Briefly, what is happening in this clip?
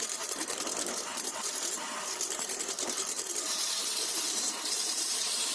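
Wood lathe running, first with a steady motor hum.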